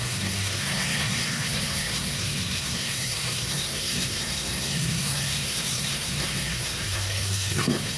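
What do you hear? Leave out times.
Sliced flank steak sizzling steadily on a hot Blackstone griddle.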